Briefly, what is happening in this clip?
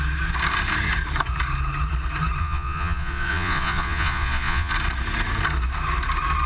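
Engine of a tube-frame drift buggy, heard from on board, revving up and down again and again as the car is drifted.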